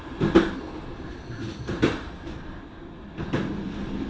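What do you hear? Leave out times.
Train running along the rails, heard from its open rear door.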